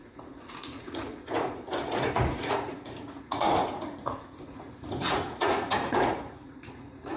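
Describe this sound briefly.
Close-up eating sounds as fufu with egusi soup is eaten by hand: irregular chewing and mouth noises.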